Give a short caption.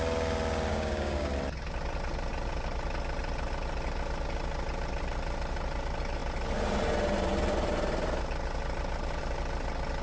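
A heavy vehicle's engine running steadily.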